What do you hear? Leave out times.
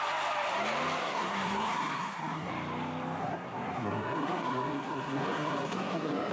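Several drift cars sliding at full throttle, engines revving up and down with tyres squealing through long slides; among them is the supercharged V8 of a Ford Mustang GT with a Borla exhaust.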